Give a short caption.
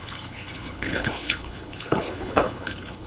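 Soft mouth sounds of someone eating cotton candy close to the microphone: scattered lip smacks, clicks and light chewing as the candy melts in the mouth.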